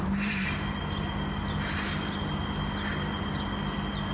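Class 318 electric multiple unit pulling away from the platform: a steady low electrical hum, joined about a second in by a thin, steady high whine.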